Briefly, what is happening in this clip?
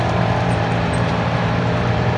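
Mobile crane's diesel engine running steadily with an even drone.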